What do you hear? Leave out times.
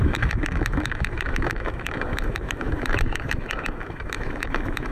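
Mountain bike ridden fast over rough ground.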